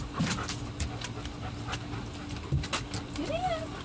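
German Shepherd stepping into a shallow plastic kiddie pool: a sharp knock at the start, then scattered clicks, knocks and small splashes of paws on the wooden deck and in the water. A short rising whine comes near the end.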